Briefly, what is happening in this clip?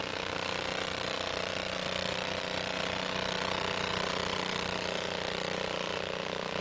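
Allis-Chalmers garden tractor's engine running hard under load through tall upright exhaust stacks as it pulls the weight-transfer sled.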